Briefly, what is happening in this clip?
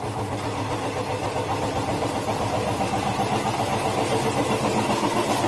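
Passenger train running noise heard from the gangway between carriages.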